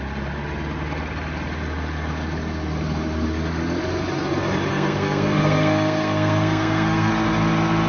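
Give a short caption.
Small boat's outboard motor running under way.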